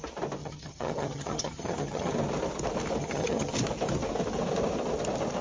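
A thump at the very start, then rain pattering steadily as many small ticks on the car's roof and windscreen, heard from inside the cabin.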